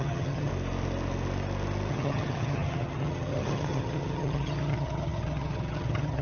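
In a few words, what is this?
motorcycle engine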